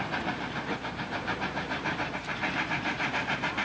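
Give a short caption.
Triple-headed steam locomotives (Nickel Plate Road 587 and Norfolk & Western 611 and 1218) working a freight train, their exhaust a rapid, continuous chatter of beats.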